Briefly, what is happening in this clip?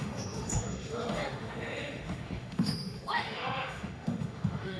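Basketball game sounds in a large gym: a basketball bouncing on the hardwood floor, mixed with players' and spectators' voices.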